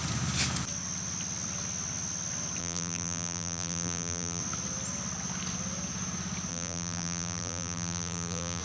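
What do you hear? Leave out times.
Insects droning steadily at a high pitch in the riverside vegetation.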